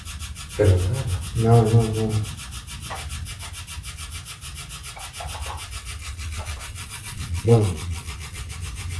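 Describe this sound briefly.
Spirit box sweeping through radio frequencies.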